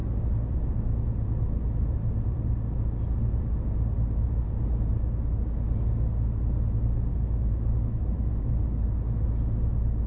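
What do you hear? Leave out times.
Scania 500S truck cab at highway cruising speed: the 13-litre straight-six diesel drones steadily, under a constant rush of tyre and road noise.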